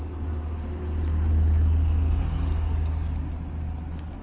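A steady low rumble that swells for a second or two in the middle, with faint clinks of spoons against soup bowls.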